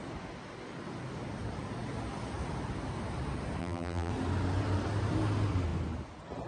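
City street traffic with a motor vehicle passing close. Its low engine hum builds to loudest about four and a half to five and a half seconds in, then drops away abruptly near the end.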